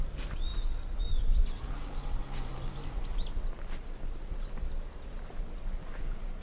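Outdoor ambience with a bird calling: a few arched chirps in the first second or so, then three short rising notes, over a steady low rumble.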